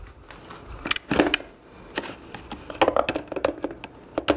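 Irregular light clicks and knocks of a small plastic food processor being handled, as its chopping blade is pulled up out of the bowl of crumbs. They come in small clusters, a few close together about three seconds in.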